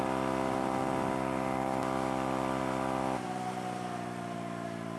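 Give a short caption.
Motorcycle engine running at a steady cruise, heard from the rider's helmet.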